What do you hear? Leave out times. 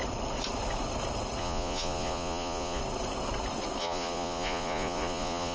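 Car driving slowly along a rough dirt track, heard from inside the cabin.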